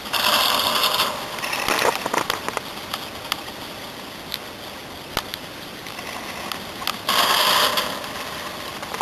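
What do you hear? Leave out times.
Drag ski lift's haul rope running over the sheave rollers on a lift tower.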